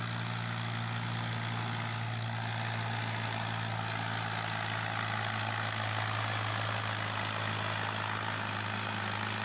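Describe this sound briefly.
Diesel tractor engine running steadily under load while hauling heavily loaded sugarcane trolleys, a low, even engine note.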